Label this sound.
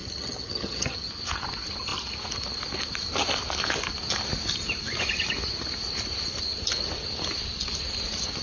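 cricket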